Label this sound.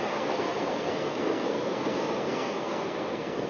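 ocean waves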